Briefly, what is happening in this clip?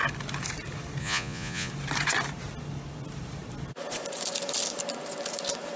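Electrical tape being pulled off the roll and pressed along the edge of a clear plastic soda-bottle face shield: faint scattered crinkles, clicks and small taps of tape and thin plastic being handled.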